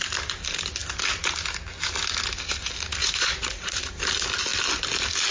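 Foil wrapper of a Prizm football trading-card pack being torn open and crumpled by hand: a dense, irregular run of crinkling and crackling.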